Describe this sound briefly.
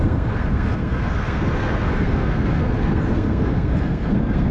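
Steady, loud wind rushing over the microphone of a camera on a road bike ridden at race speed.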